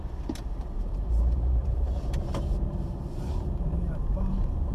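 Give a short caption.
Car driving noise heard from inside the cabin.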